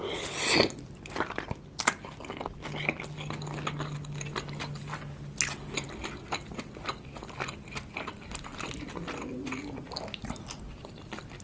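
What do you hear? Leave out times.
Close-miked chewing and biting of steamed manti (meat dumplings): soft, wet mouth sounds with many small clicks.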